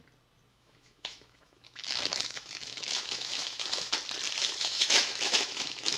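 Plastic wrapper of a packaged honey bun crinkling and crackling as it is handled and torn open, starting about one and a half seconds in after a single light click.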